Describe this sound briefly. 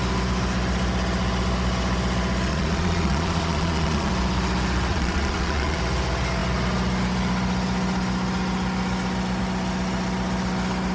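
An engine on a 1982 Ford fire and rescue truck running steadily with an even, low hum.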